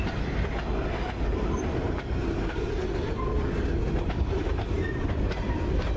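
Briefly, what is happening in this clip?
Freight train's boxcars and tank cars rolling past close by: a steady rumble of steel wheels on the rails with a constant run of clicking.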